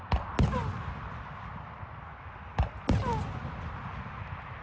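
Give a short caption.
Consumer fireworks going off.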